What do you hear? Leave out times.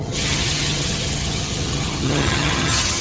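R46 subway train pulling out of the station.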